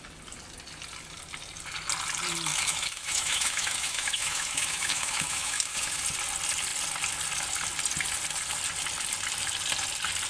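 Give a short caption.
Flour-coated small tilapia deep-frying in hot oil.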